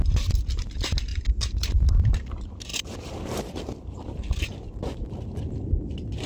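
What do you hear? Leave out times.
Tent poles and nylon tent fabric being handled while a tent is pitched: irregular clicks, scrapes and crunches.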